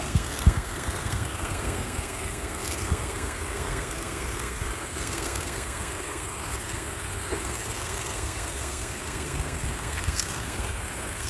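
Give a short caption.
Insects droning steadily in a high, even tone, with a few short sharp clicks.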